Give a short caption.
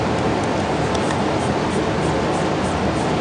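Small metal-on-metal ticks and clicks as a screwdriver runs the tiny screws down into the aluminium cover of a chainsaw's diaphragm carburetor.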